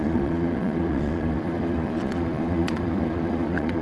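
Steady low rumble and hum of a car at idle, heard from inside its closed cabin, with a few light clicks in the second half.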